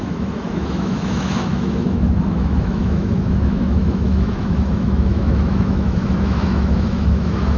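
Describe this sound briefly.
Ferry's engine running with a steady low hum under the hiss of water along the hull and wind on the microphone.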